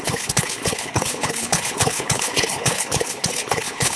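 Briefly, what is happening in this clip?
Vintage BEST stationary kerosene engine (Japanese single-cylinder farm engine) running steadily with a regular, even firing beat.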